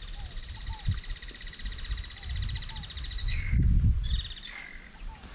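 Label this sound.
bird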